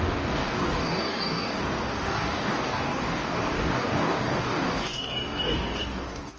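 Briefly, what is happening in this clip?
Dense city street traffic noise: a steady roar of passing vehicles.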